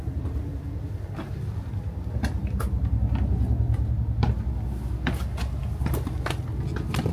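Footsteps on stone stairs: irregular shoe taps and scuffs, the loudest a little under four and a half seconds in, over a steady low rumble.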